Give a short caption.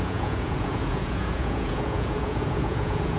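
Steady city road traffic: a continuous mix of car, bus and motorbike engines and tyres.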